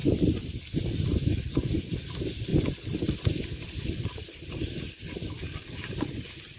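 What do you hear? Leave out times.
Chopped lemongrass and garlic sizzling as they fry in hot oil in a pan.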